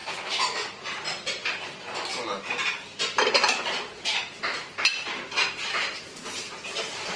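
Metal ladle scraping and clinking against a large kazan and ceramic plates as plov is served, in irregular knocks and scrapes, loudest about three and a half seconds in.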